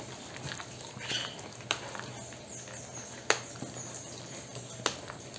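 Wire whisk mashing bananas in a plastic bowl: soft squishing with irregular clicks of the wires against the bowl, the loudest a little under three and a half seconds in.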